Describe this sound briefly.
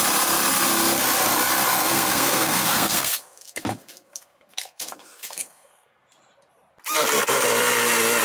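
Cordless drill running under load, boring down through the holes of a metal plate into the plywood beneath.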